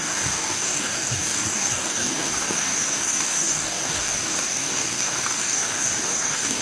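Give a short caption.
Forest ambience: water trickling over rocks in a stream, under a steady high-pitched insect drone, with a few faint knocks.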